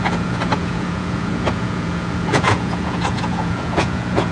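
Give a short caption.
Scattered small clicks and taps of 3D-printed plastic model parts being handled and fitted together.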